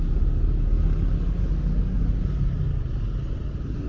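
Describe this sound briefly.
City street traffic: a steady engine rumble.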